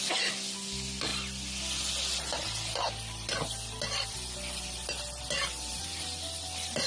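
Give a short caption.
Pork and shrimp stir-frying in a hot metal wok: a steady sizzle, with a metal spatula repeatedly clinking and scraping against the pan as the food is turned.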